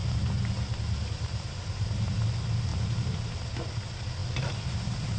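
Shankarpali deep-frying in hot oil in a kadai: the oil bubbles and sizzles steadily while a slotted spoon stirs the pieces, with a couple of faint clicks near the end. A steady low hum runs underneath.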